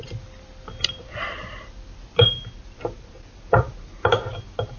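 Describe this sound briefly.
Scattered light clicks and taps of pens being picked up and handled at a desk.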